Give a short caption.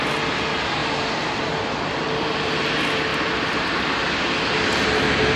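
Airbus A340-600's four Rolls-Royce Trent 500 turbofans running at taxi power as the airliner rolls along the taxiway.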